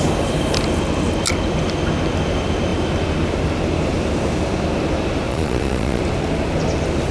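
Steady low outdoor rumble, with two sharp clicks about a third of a second and one and a half seconds in.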